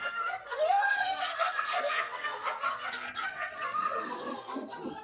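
A woman laughing and giggling with delight.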